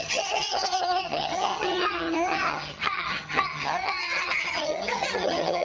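A baby laughing in hearty belly laughs, mixed with adults laughing along.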